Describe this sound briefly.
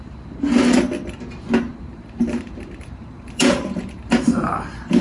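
Irregular clanks and knocks of a small sheet-metal tent wood stove being handled and set up, its folding legs clicked out, about a dozen sharp strikes with pauses between them.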